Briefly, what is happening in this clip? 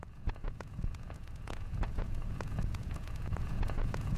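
Record-player surface noise: steady crackle and hiss over a low hum.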